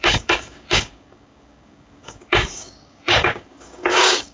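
Chalk writing on a blackboard: several short, sharp chalk taps and strokes, then a longer scratchy stroke near the end.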